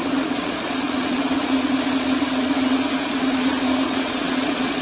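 Steady drone of a light propeller aircraft's engine in flight: a constant low hum over an even hiss.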